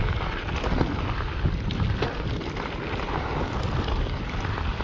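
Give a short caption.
Wind buffeting the microphone of a mountain bike mounted camera, over the crunch of tyres rolling on loose gravel and small rattles from the bike.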